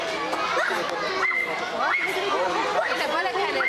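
Several people talking over one another, children's voices among them, with a few short high-pitched calls.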